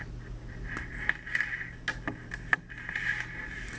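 Hand cutters snipping through a thin RCA audio cable: a few sharp clicks, two of them louder snaps, over a steady background hum.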